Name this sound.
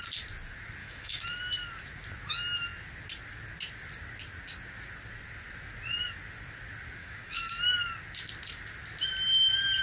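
kitten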